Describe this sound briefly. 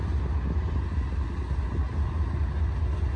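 A steady, loud, low engine rumble.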